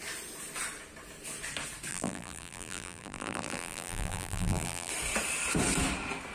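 A hand handling the wooden case of a mantel clock, making irregular light knocks and rubbing, with a sharper knock near the end.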